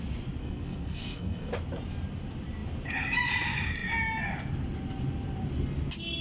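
A rooster crowing once, about two and a half seconds in: one drawn-out crow lasting under two seconds, over a steady low rumble, with a brief sharp click near the end.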